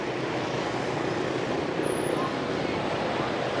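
Dense motorbike and scooter traffic passing close by on a busy city street: a steady rush of engine and tyre noise with no single event standing out.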